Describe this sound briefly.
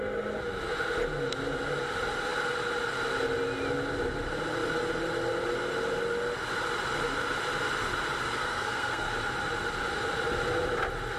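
Nissan Almera GTi's 2.0-litre four-cylinder engine under hard acceleration, heard from inside the cabin. Its pitch climbs through each gear and drops back at every upshift, several times over, with steady road and wind noise underneath.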